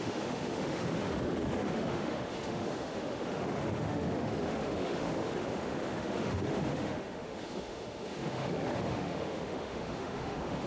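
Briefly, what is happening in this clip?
Heavy storm surf breaking and rushing, with strong wind buffeting the microphone.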